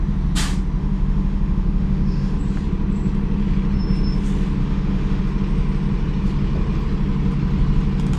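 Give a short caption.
Ikarus 127V city bus heard from inside the passenger cabin, its diesel engine running with a steady low drone as the bus moves.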